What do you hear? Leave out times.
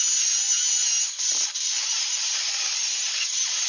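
Corded electric chainsaw cutting and carving into a block of wood: a steady high whine of the chain biting the wood, breaking off and starting again abruptly several times.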